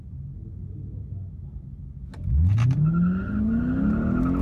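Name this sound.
car engine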